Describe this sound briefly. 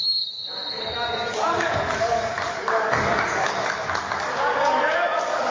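Basketball game sounds echoing in a large indoor hall: a ball bouncing on the hardwood court and players' voices calling out.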